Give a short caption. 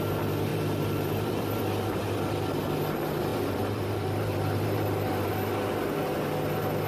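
Tour boat's engine running steadily under way, a continuous low drone over the rush of water churned up in its wake.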